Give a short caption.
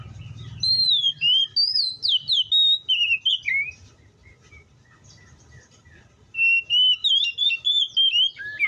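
Oriental magpie-robin singing.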